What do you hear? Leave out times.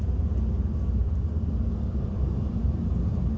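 Stadler GTW diesel light rail train running along the track, heard from inside the car as a steady low rumble.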